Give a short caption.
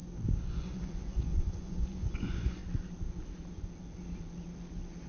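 Wind buffeting an outdoor microphone as a steady low rumble.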